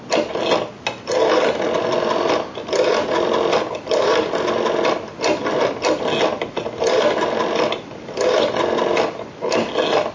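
Rotary dial of a Stromberg Carlson 554 wall telephone being dialled digit by digit: each pull of the finger wheel is followed by a run of clicks as it springs back, with short pauses between digits.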